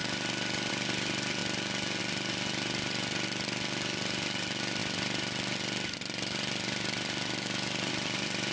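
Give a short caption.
Lawn tractor's engine running steadily while the tractor drives along.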